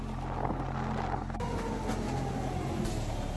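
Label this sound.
bus engine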